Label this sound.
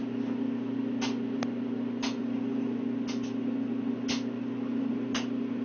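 puppy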